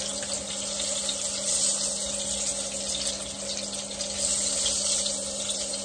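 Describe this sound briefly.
Catfish frying in hot oil in a pan on a butane camp stove.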